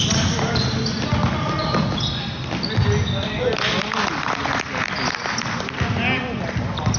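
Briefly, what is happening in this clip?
A basketball bouncing on a hardwood gym floor amid the squeak of sneakers.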